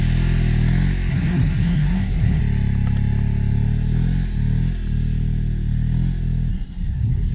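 Motorcycle engine running under steady load while riding through deep sand, its pitch dipping briefly several times as the throttle is eased and picked up again.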